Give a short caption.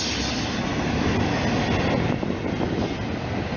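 Double-stack container train's well cars rolling past: a steady rumble and rattle of steel wheels on rail, with high wheel squeal tones that come and go.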